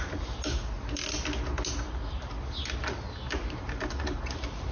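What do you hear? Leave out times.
Hand ratchet wrench clicking in short runs as it loosens the screws of a marine engine's raw-water pump cover, with scattered metal clicks.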